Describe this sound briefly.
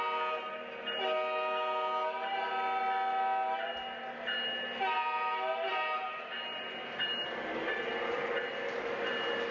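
Sound system of a Lionel O scale Union Pacific diesel locomotive: a diesel horn sounded in a series of long and short blasts over the rumble of the engine sound and a steadily repeating bell.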